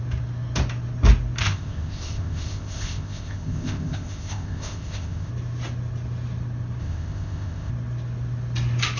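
A handful of sharp knocks and clicks, the loudest about a second in, like a cupboard or drawer being handled, over a steady low room hum; near the end a brief rustling scrape.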